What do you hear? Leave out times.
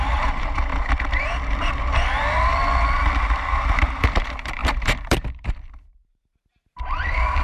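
RC car's motor whining up and down in pitch again and again with the throttle, over a steady rumble of tyres and chassis vibration on asphalt picked up by the onboard camera.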